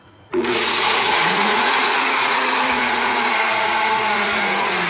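Blendtec 575 blender switching on at high speed about half a second in, spinning up and then running loud and steady as it grinds dry roasted peanuts into peanut butter in its small Twister jar.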